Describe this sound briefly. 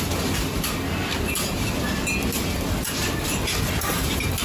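Metal spatula clicking and scraping on a flat iron griddle as roti canai are turned and stacked.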